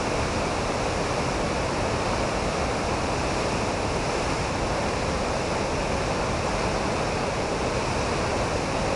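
Steady, loud rushing of a swollen whitewater river churning over boulders. Cuts off abruptly near the end.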